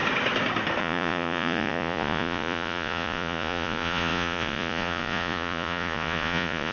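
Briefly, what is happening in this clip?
Intermodal freight train of container wagons, hauled by a Hector Rail electric locomotive, passing at speed close by: a loud, steady noise of wheels rolling over the rails.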